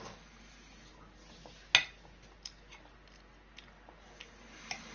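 Toddler chewing soft dumplings, faintly, with a sharp click about two seconds in and a few softer clicks of a fork poking into a bowl after it.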